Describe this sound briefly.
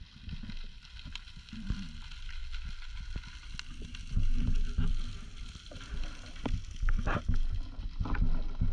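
Underwater sound picked up by a camera in its waterproof housing: many scattered clicks and crackles over a steady wash of water noise.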